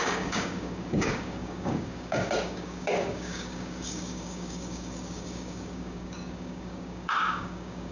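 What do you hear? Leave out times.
Ingredients tipped into a glass mixing bowl.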